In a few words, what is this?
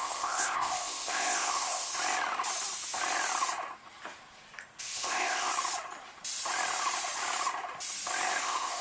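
paint sprayer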